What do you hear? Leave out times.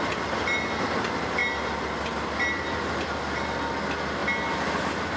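Canadian Pacific GE AC4400CW diesel locomotives running as they lead a long intermodal train past, with the steady rumble of the train on the rails.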